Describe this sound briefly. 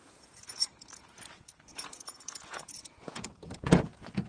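Car keys jangling among scattered clicks and knocks of handling.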